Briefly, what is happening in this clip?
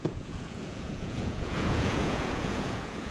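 Ocean surf washing onto a sandy beach, with wind buffeting the microphone.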